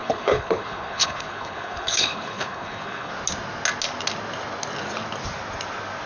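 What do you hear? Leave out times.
Handling noises from close work on a disassembled carburetor.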